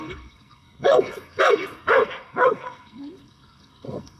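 Dog barking: four sharp barks in quick succession about a second in, then a couple of fainter ones.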